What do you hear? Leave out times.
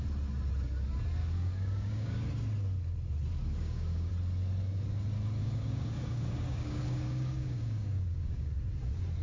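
Innocenti Coupé's small BMC A-series four-cylinder engine being driven hard, its pitch climbing under acceleration and dropping back again and again as it shifts through the gears.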